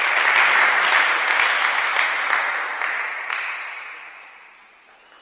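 Spectators applauding a point, a dense clapping that dies away between about two and a half and four and a half seconds in.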